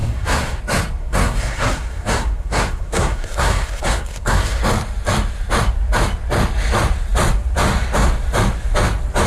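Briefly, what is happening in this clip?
Nevada Northern 81, a 2-8-0 steam locomotive, working under steam.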